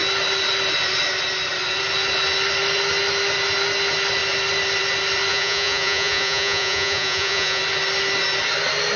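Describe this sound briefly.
Electric rotary grater's motor spinning up and running steadily with a high whine while its spinning drum cone grinds dry fruits into powder.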